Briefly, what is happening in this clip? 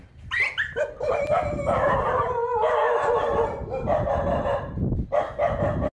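Dogs barking and howling in long drawn-out cries, some rising sharply in pitch.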